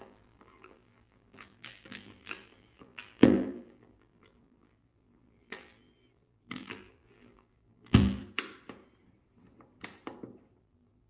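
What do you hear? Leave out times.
Hands tugging and prying at the plastic valve cover of a Ford 5.0L Coyote V8, which is still held on by its seals: irregular clicks, knocks and rattles, with a handful of louder thunks.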